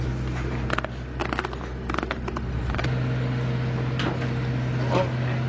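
Steady low mechanical hum of a machine running, whose note shifts about halfway through. Over it, a run of sharp crunching clicks about a second in as a goat chews a treat taken from a hand.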